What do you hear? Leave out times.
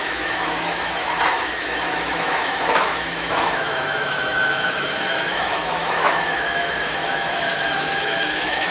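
Inse S600 cordless stick vacuum running steadily while it is pushed back and forth over a tile floor. A constant motor whine is broken by a few brief clicks from the floor head.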